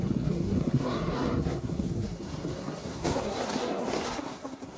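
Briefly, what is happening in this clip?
Wind rushing over and buffeting the microphone.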